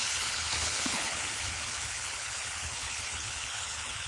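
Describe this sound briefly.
Mushroom caps sizzling on a hot wood-stove top.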